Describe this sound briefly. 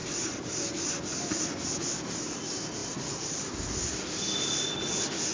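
A chalkboard duster wiping chalk off a chalkboard in quick, repeated back-and-forth strokes, a soft rhythmic scrubbing hiss.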